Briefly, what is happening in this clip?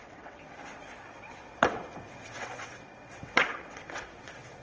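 Sharp knocks from a spear form being practised on stone paving.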